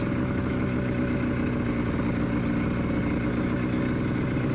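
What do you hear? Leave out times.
Honda Pilot off-road buggy engine revving up and down as it works along a muddy trail.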